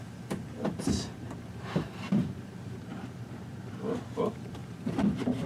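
Wooden monitor frame knocking against the wall and its 45-degree mounting brace as it is lifted and slid into place: a string of sharp knocks, the loudest about two seconds in.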